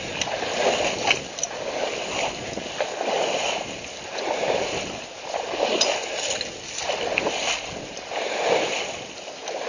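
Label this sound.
water sloshing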